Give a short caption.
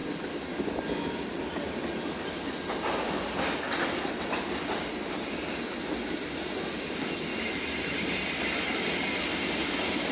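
Freight cars (covered hoppers and tank cars) rolling past: a loud, steady rumble of steel wheels on the rails, with faint high wheel squeals now and then.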